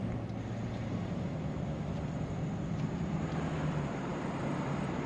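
Engine and road noise inside a moving vehicle's cabin: a steady low hum over an even hiss of tyres on pavement.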